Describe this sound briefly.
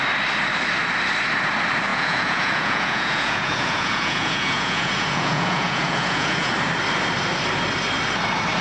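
Twin General Electric F404 turbofan engines of Canadian CF-18 Hornet fighters taxiing: a steady, loud jet noise with a high whine that drifts slowly up and down in pitch.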